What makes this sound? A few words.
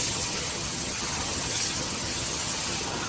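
hiss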